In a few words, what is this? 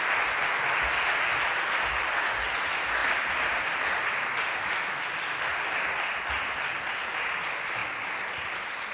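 audience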